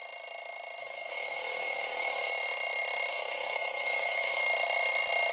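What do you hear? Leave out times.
An alarm ringing.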